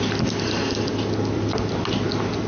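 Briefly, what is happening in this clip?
Slow loris chewing a piece of fruit: a run of small, irregular clicks and smacks.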